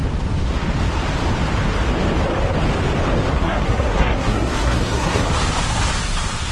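Wind buffeting the microphone of a moving skier's action camera, mixed with the steady hiss of skis sliding over soft spring corn snow.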